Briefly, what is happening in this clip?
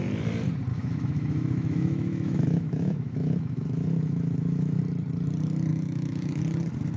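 Trail-modified automatic scooter engine running and revving up and down as the bike rides a rough dirt trail, with rattling and knocking from the bike over the bumps.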